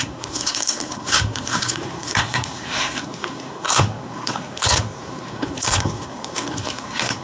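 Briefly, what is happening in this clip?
Slime being pressed, poked and stretched by hand in a plastic tub.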